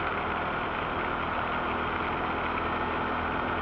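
Rastrojero pickup's engine running steadily on the move, with the hiss of tyres on a wet road, heard from inside the cab.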